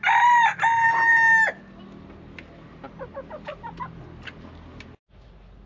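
A rooster crowing once: a cock-a-doodle-doo in three parts, the last note long and held before it drops away. Softer short clucks follow a second or so later.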